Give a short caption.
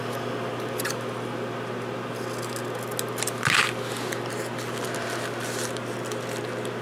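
Scissors snipping green paper to cut out leaves.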